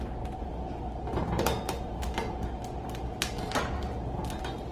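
Poblano chiles roasting on a hot metal comal while being turned by hand: scattered, irregular sharp clicks and crackles of the chiles against the griddle and their blistering skins, over a steady background hiss.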